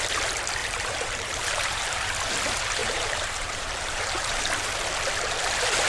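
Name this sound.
waves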